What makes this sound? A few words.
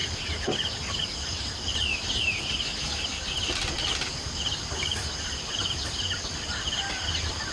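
insects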